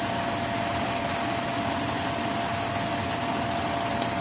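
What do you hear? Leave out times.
Sliced pork frying in oil in a nonstick pan.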